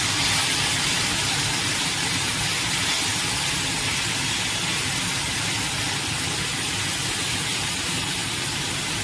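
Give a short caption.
Small pond fish frying in hot mustard oil in a blackened iron pan, a steady sizzle, stirred with a steel spatula.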